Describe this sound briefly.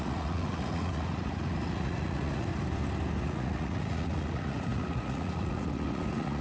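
Traffic on a hill road.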